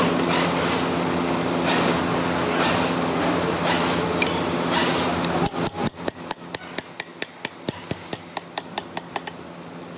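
A quick run of light metal taps, about five or six a second for nearly four seconds, seating a ball bearing onto the eccentric shaft of a cycloidal pinwheel reducer. A steady machine hum with workshop noise runs underneath and is loudest in the first half.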